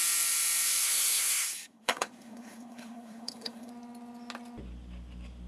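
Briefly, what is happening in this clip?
Cordless Ryobi jigsaw cutting through a small piece of wood.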